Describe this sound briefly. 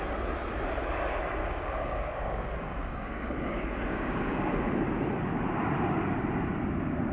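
Boeing 737 jet's twin turbofan engines at takeoff thrust.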